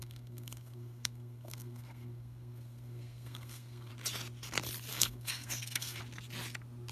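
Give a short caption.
Small plastic Lego pieces clicking and tapping faintly as they are handled.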